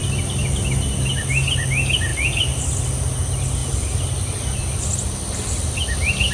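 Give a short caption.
Outdoor ambience of songbirds chirping in clusters of quick, falling notes, over a steady high insect drone and a low steady hum.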